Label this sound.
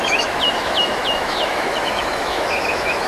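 river and birds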